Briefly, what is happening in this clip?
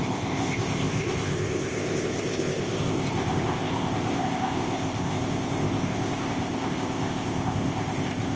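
Turbocharged Mahindra Arjun Novo 605 tractor's diesel engine running steadily under load while driving a Vishwakarma-741 straw reaper through its PTO, the reaper's drum and blower adding a dense, even whir over the engine's low drone.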